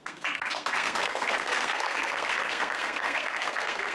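Audience applauding, breaking out a moment in and going on steadily.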